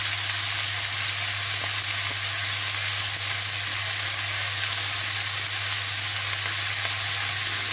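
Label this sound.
frying meat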